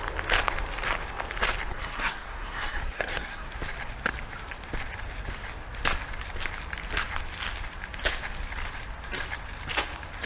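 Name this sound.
footsteps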